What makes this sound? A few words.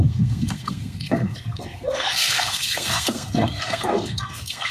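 water splash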